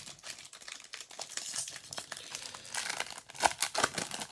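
Crinkling and tearing of a 2020 Bowman baseball card pack's wrapper as it is pulled open by hand: a steady run of crackles, sharpest and loudest for a moment about three and a half seconds in.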